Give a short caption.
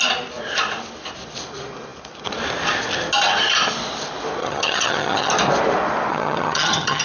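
Small metal clicks and clinks from a 1953 Blue Point brake-line flaring tool as its clamp bar is tightened down on a 3/16-inch brake line.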